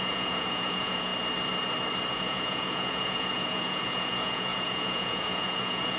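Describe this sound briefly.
Metal lathe running at a steady speed, a constant mechanical whine with a clear high tone that does not change.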